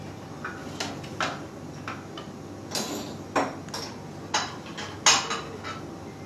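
Irregular clinks and taps of a metal utensil and a glass dish being handled on the kitchen counter, about a dozen in all, the loudest about five seconds in.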